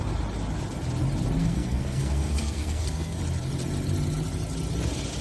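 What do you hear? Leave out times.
Street traffic sound.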